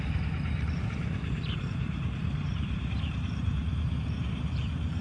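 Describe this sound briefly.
Steady low rumble of wind buffeting the microphone in an open field. Faint short high chirps come through a few times.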